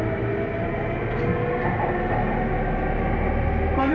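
Running noise of a JR E231-500 series electric commuter train heard from inside the carriage: a steady rumble of wheels and traction motors as the train moves off along the station platform, swelling slightly near the end.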